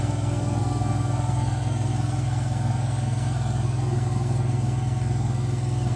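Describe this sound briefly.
Wacker Neuson ride-on drum roller's engine running steadily as the roller drives slowly.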